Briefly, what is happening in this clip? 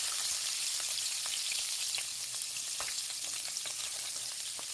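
Small shrimp sizzling in hot olive oil and butter in a stainless steel pan.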